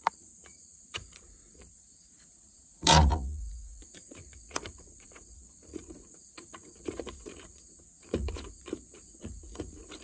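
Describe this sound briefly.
Irregular clicks and knocks of a metal bulkhead connector being handled and fitted against a metal shelter wall.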